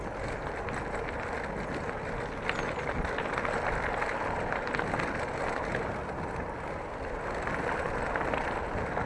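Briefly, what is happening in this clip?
A bicycle being ridden along a narrow gravel path.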